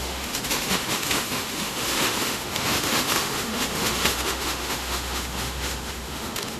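Packing peanuts pouring from a plastic bag into a cardboard box: a dense, steady rattle of many small light pieces tumbling onto each other, with the plastic bag rustling.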